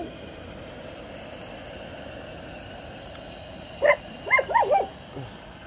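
A dog barking four times in quick succession about four seconds in, over a steady hiss.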